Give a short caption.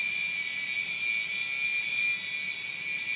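Air Hogs toy coaxial RC helicopter flying, its small electric motors and rotors making a steady high-pitched whine.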